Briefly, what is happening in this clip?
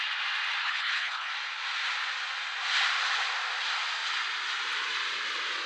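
Boeing 777-300ER's GE90 turbofans in reverse thrust on the landing rollout.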